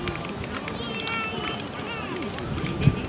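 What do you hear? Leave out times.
Indistinct outdoor chatter of children's and adults' voices.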